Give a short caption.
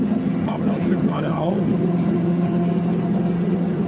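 Goggomobil's small two-stroke twin engine running steadily as the car drives along, heard from inside the cabin as an even drone.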